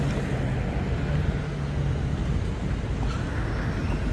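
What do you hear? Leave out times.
City road traffic running steadily past, engines and tyres, with car horns tooting several times.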